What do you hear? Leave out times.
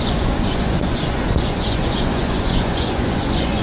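Small birds chirping over and over above a steady rumble of city background noise.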